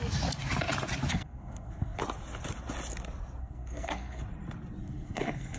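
Outdoor noise that drops at a cut about a second in, then three sharp pops about two seconds apart. The pops fit a softball smacking into a leather catcher's mitt.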